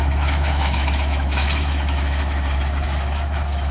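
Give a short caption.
Zetor 16145 tractor's six-cylinder turbo diesel running steadily under load while pulling a harrow across a field, with a strong, low drone.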